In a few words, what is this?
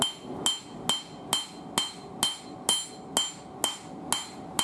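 hammer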